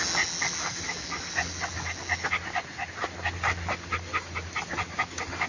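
A dog panting faintly and steadily, about three to four breaths a second.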